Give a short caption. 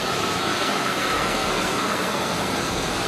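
1997 Ford F-250's 460 V8 running steadily as the truck drives past.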